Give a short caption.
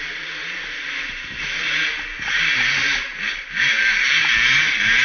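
Dirt bike engine revving hard under load as it climbs a steep hill, growing louder as it nears.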